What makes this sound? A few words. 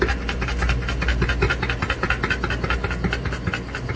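dog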